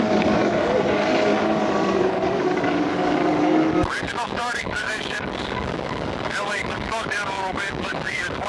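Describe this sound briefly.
Several 600cc micro sprint car engines running at low speed around the dirt oval, their revs rising and falling.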